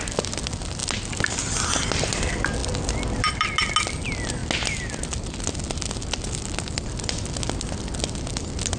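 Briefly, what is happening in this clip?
Dishes and utensils being handled: scattered light clicks and taps.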